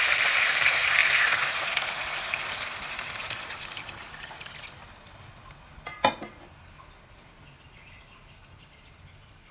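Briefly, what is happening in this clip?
Cooking in a frying pan.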